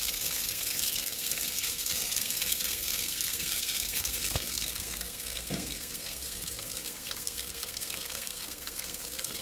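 Pork ribs and potatoes sizzling in their fat in a roasting pan inside a hot electric oven: a steady crackling hiss, with a faint click a little over halfway and a short knock about a second later.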